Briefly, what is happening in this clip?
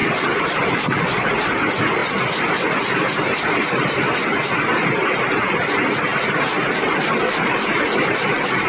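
Raw potato being grated on a stainless-steel box grater: a steady run of quick rasping strokes, one after another.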